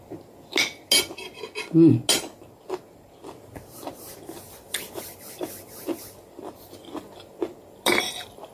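A metal spoon and fork clink against a dish about four times, the last near the end. Soft chewing and mouth sounds come in between, with two short hummed vocal sounds.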